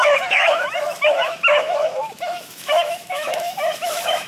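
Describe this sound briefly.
A pack of beagles baying together, many overlapping cries.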